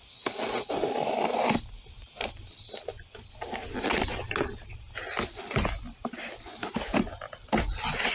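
A small knife slitting the packing tape on a cardboard box and the flaps being pried open: scraping and rustling of tape and cardboard, broken by several sharp clicks and knocks, the loudest just after seven and a half seconds in.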